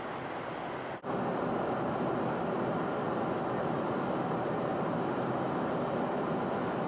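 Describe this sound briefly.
Steady cabin noise of a Boeing 747-400 in flight: airflow and its four GE CF6-80C2 engines heard from inside the cabin.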